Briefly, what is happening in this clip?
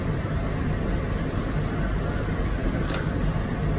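A knife cutting a bone-in beef rib roast, with a handful of sharp knocks and clicks as the blade meets bone and the counter, over a steady low room hum.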